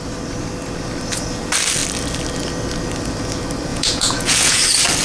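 Plastic bubble wrap crinkling as it is handled, starting about one and a half seconds in and crackling loudest near the end as the sheet is picked up.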